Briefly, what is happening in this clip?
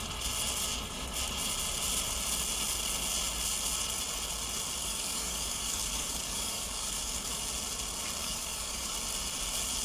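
Hand-held blue pyrotechnic flare burning with a steady high hiss.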